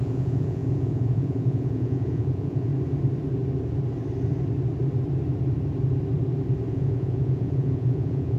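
Steady low mechanical hum with a rumble underneath, unchanging in pitch and level.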